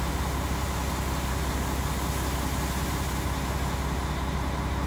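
Mercedes-Benz O 500 bus's diesel engine idling steadily at about 650 rpm, a constant low hum.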